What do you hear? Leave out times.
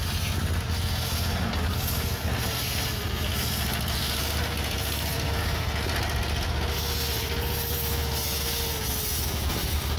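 1925 Vulcan narrow-gauge steam locomotive moving slowly, with repeated bursts of steam hiss over a steady low rumble.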